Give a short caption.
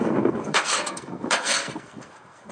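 A microwave oven being smashed with a bat: a string of hard blows on its casing and glass door, with breaking and clattering. A man yells loudly just before the blows start.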